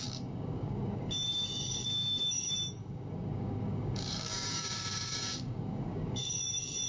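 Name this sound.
ultrasonic probe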